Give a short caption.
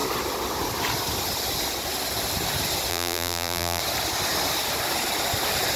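Sea waves washing against a rocky shore, a steady rush of surf.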